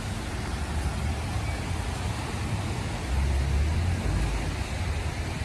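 Steady hiss of rain and traffic on a wet road, with a deep rumble from passing vehicles that grows louder about three seconds in.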